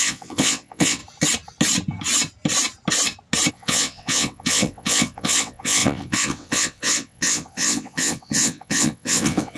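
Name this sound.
wood scraper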